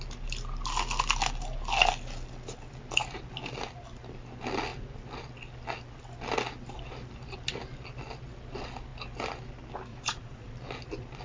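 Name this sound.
chewing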